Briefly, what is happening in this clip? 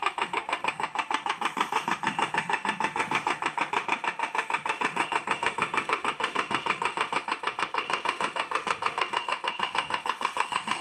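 DAKIOU JTCQ-D roll punching machine running at speed (rated 380 strokes a minute), its die punching cup-fan blanks from a printed paper roll.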